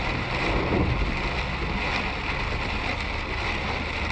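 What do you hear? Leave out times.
Steady road noise from inside a car driving through a heavy storm: tyres hissing on a wet road and rain, over the engine's low hum, with a few faint knocks.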